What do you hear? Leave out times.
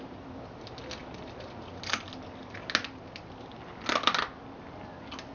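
Collie chewing a raw rabbit, crunching its bones.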